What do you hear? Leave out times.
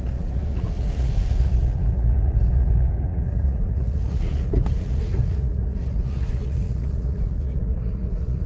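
Low, steady rumble of a car's engine and tyres on the road, heard from inside the cabin while driving slowly.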